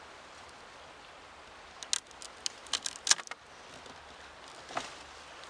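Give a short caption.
A green sapling being cut with a knife and handled in the woods: scattered sharp cracks and crackles over a steady outdoor hiss.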